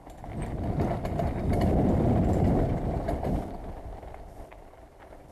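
Riding noise of a mountain bike on a dirt forest trail: a rough rumble of tyres and wind on the moving microphone, with a few short rattles. It swells about half a second in, is loudest around the middle, then eases off.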